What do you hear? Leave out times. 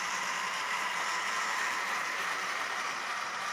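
Model train running on its track: a steady whine from the locomotive's electric motor over the rattle of the wagon wheels on the rails, swelling a little as the train passes closest.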